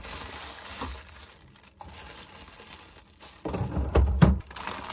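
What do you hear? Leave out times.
Kitchen prep sounds: first handling noises with a few heavy thumps.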